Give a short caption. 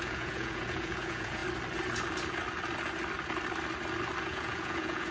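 Cuisinart food processor motor running steadily with a held hum as it blends a thick cream cheese, heavy cream and powdered sugar filling.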